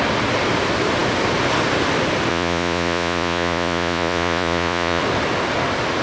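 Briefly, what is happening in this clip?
Ocean surf breaking on the North Shore.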